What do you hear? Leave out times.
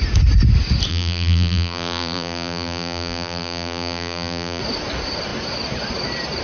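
Crickets or other insects chirping steadily in a high, even trill.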